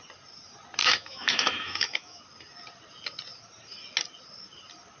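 Scattered light metallic clicks and knocks as a screwdriver shaft levers against a motorcycle's twin-piston front brake caliper, pushing the pistons back into their bores. The loudest knock comes about half a second in.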